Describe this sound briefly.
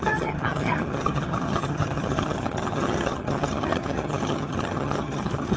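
Wooden billycart rolling fast down a wet asphalt street: a loud rumble of its wheels on the road mixed with wind buffeting the phone's microphone.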